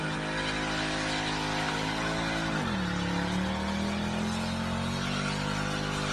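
Mercedes-Benz C-Class estate doing a burnout: the engine is held at high revs with the rear tyres spinning against the road. About three seconds in the revs drop sharply, then climb slowly back up.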